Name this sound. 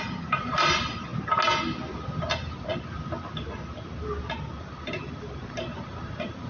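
plastic toy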